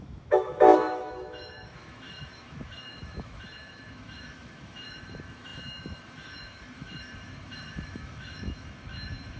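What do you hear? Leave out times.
Amtrak trains at a station.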